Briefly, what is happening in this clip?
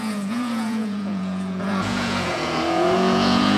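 Historic rally cars driven hard on a closed stage, their engines revving up through the gears with a sharp drop in pitch at each upshift, the engine note coming and going as the cars pass.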